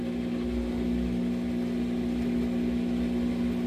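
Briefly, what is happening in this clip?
Whirlpool top-load washer's drain pump humming steadily as it pumps out the wash water.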